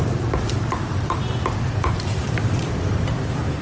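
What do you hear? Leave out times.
Meat cleaver chopping crispy-skinned roast pork on a thick wooden round cutting board.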